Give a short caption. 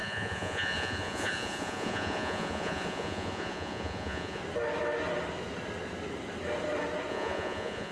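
MARC MP36PH-3C diesel locomotive passing at speed: engine rumble.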